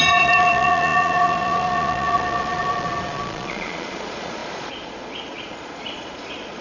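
A single bell-like chime that rings and slowly fades over about four seconds, with the scoreboard ticking up a point. Faint bird chirps follow near the end.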